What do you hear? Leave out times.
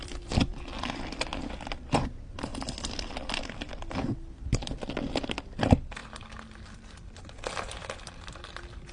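Foam-bead slime being squeezed and stretched by hand: dense crackling and sticky popping as the beads and slime press together.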